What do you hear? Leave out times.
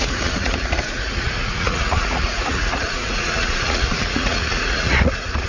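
Mountain bike ridden fast down a dirt trail: tyres rolling over the ground and the bike rattling over bumps, with scattered sharp knocks, under steady wind rumble on the microphone.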